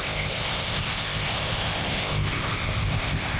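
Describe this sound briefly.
Boeing 747's four jet engines spooling up to take-off power.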